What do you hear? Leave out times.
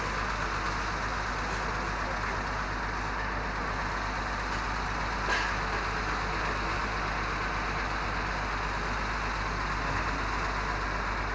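Diesel engine of a Mercedes-Benz OH1521 intercity bus idling steadily.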